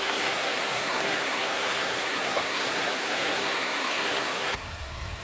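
Running water of a small creek, a steady rushing that cuts off suddenly about four and a half seconds in.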